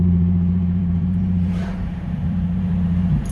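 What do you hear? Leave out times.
Nissan 350Z's V6 engine and road noise droning steadily while driving, heard from inside the cabin.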